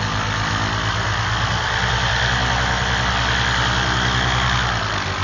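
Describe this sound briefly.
Paramotor engines running with the propellers turning, mostly at a steady idle.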